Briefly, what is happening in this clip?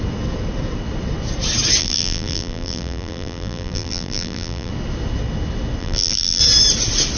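Hobby servo motors in a metal humanoid robot's arms whining as the arms move to new positions.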